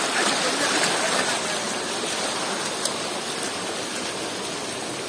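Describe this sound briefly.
A swollen, muddy river rushing in whitewater over a low falls: a steady, even rush of turbulent water.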